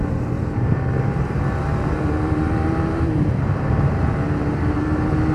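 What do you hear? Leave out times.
2018 Yamaha Vixion R 155 VVA's single-cylinder engine under way with wind rush.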